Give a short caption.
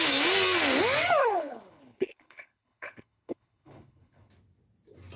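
Grinder with a thin cut-off disc cutting through the overlapped patch panel and cab-corner sheet metal, its pitch wavering under load as it finishes the double cut.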